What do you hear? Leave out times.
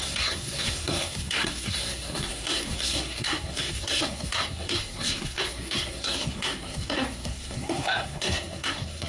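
Chopped garlic sizzling in hot oil and margarine in a steel wok, stirred with a metal ladle that clicks and scrapes against the pan many times.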